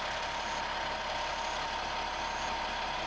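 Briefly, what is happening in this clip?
Mercedes-Benz E320 CDI's 3.0-litre V6 turbodiesel heard at the tailpipe, idling with a noisy note.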